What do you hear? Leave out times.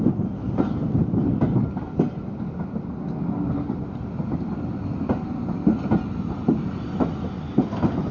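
Passenger coaches of a steam-hauled train rolling slowly past at close range, wheels clicking and knocking irregularly over the rail joints above a steady rumble.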